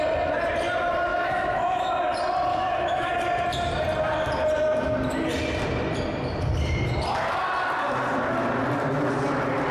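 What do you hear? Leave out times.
Basketball being dribbled on a hardwood court during play, with voices calling out in the gym throughout.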